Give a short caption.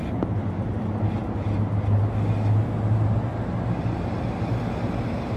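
Steady low hum of an idling vehicle engine with outdoor street noise.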